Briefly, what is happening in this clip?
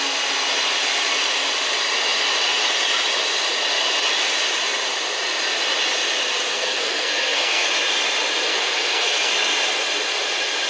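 Freightliner Class 70 diesel locomotive passing through at the head of a container freight train.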